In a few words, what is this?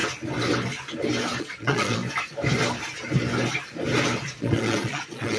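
washing machine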